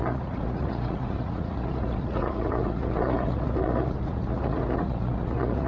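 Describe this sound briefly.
Outboard motor of a small river boat running steadily.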